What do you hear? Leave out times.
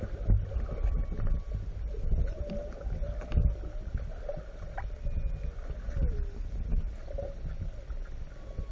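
Dolphins heard underwater.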